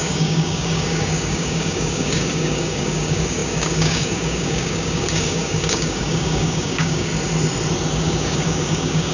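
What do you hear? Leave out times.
Hot air rework station blowing steadily at 500 °C onto a logic board, a low hum under an even rush of air, while metal tweezers click against the headphone jack a few times. The jack is still not coming free: the board soaks up the heat.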